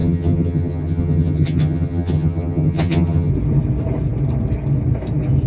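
Cabin running noise of a Great Western Railway Class 800 bi-mode train on the move, running on its underfloor diesel engines: a steady low rumble and hum, with scattered light clicks and ticks, one sharper about two and a half seconds in.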